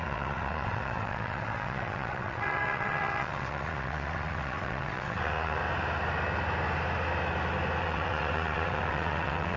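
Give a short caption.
Tractor diesel engines, a Belarus 510 hauling a heavy sugarcane trailer among them, running steadily under load.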